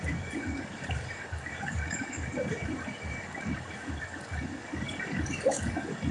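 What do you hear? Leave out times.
Muddy river water rushing and lapping over rocks, a steady fluttering wash with scattered small clicks and chirps on top.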